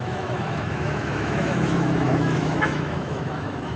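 Busy street ambience: motor traffic running steadily, with a low engine hum that swells briefly and people's voices mixed in. A short sharp sound stands out just before three seconds in.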